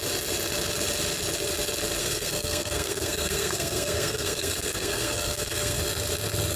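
Stick (MMA) welding arc from a CTC MMA-200T inverter welder burning a 3.2 mm electrode on steel plate: a steady crackling sizzle.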